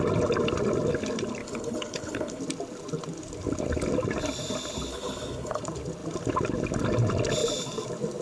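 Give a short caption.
Underwater scuba breathing through a regulator.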